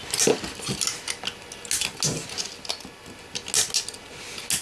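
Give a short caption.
Small wire cutters snipping through the thin wires that hold a camera circuit board, with irregular sharp clicks and snaps from the board and plastic chassis being handled.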